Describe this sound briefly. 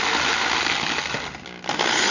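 Electric drill boring new pickguard screw holes into a guitar body.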